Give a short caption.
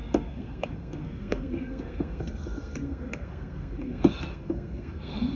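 Stylus tip tapping on an iPad's glass screen.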